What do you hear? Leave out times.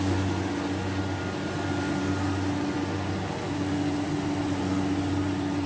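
Engine of a paddy-harvesting (dhan kata) machine running steadily with a low, even hum.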